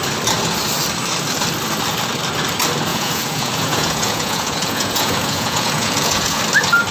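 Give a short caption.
Automatic rusk packing machine running steadily: a continuous mechanical whirr and rattle with many small rapid clicks.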